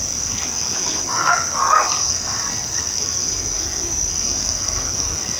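Steady high-pitched insect chorus in the trees, with a few faint, brief sounds between about one and one and a half seconds in.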